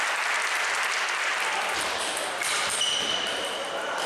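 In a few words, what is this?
crowd applause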